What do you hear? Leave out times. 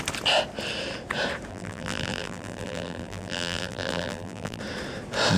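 A man breathing hard.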